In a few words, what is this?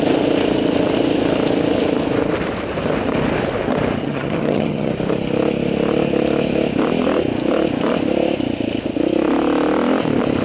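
dirt bike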